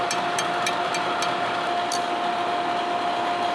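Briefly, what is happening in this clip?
Horizontal boring mill facing cast iron with a spinning single-point cutter: a steady whine from the running machine.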